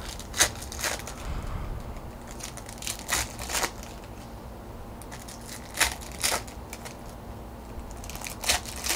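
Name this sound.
foil wrapper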